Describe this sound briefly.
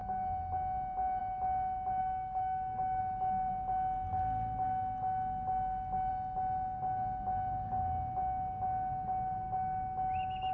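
Railway level-crossing warning bell sounding a steady ringing tone in quick, even pulses, the signal that a train is coming.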